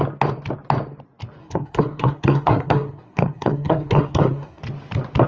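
Stone pestle pounding shallots into chilli paste in a stone mortar: quick, repeated thuds, several a second.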